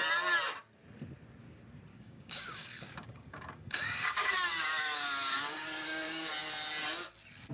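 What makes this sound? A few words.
angle grinder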